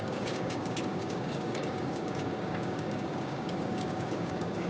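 Cabin noise of an electric express train running at speed: a steady rumble and rush of wheels on rail, with light irregular clicks.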